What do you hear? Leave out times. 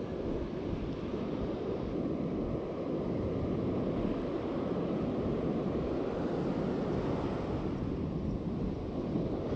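Wind blowing on the microphone over the sea, a steady unbroken rushing noise with waves underneath.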